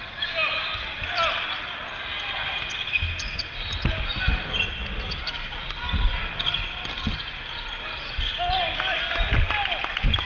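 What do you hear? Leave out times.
A basketball game on a plastic tile court in a large hall.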